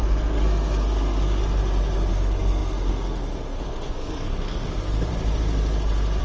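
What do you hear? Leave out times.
Car engine and tyre noise heard from inside the cabin while driving on a wet road.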